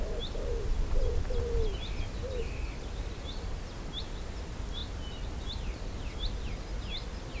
Kelling Heath, Unnamed Road, Holt, UK - Kelling Heath 2 by Ali Houiellebecq
Walking through trees on the edge of a heath and listening to the birds basking in the sunshine of a June day in Lockdown in North Norfolk in the UK. Recording made by sound artist Ali Houiellebecq.